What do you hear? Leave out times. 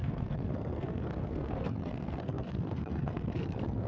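Steady rush of wind buffeting the microphone mixed with the mountainboard's air-filled tyres rolling fast on asphalt, with scattered small clicks and rattles throughout.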